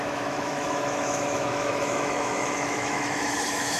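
A steady mechanical hum. Near the end it is joined by the hiss of breaded chicken tenders frying in a pan of oil, growing louder.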